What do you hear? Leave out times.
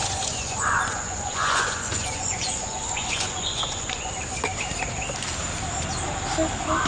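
Outdoor ambience: a steady high-pitched insect drone.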